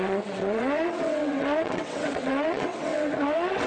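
Turbocharged R34 Nissan Skyline engine being blipped while stationary: the revs rise and fall about six times in quick succession, with sharp cracks near several of the peaks.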